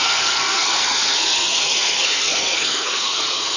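A steady hiss that does not let up.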